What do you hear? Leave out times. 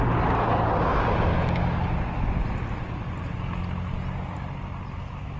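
Road traffic passing close by.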